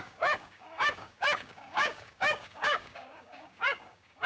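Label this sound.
dog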